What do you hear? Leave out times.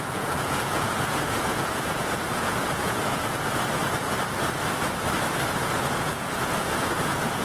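Hailstorm: a dense, loud, steady clatter of countless hailstones striking the ground and hard objects.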